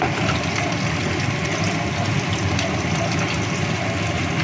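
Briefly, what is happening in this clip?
Chicken wings deep-frying in a small pot of hot oil: a steady sizzle while they are stirred with a wooden spatula.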